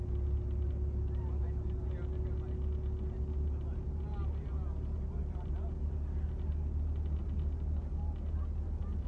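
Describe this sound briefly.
Steady low rumble of a car driving, heard from inside the cabin, with a constant hum over it and faint, indistinct voices.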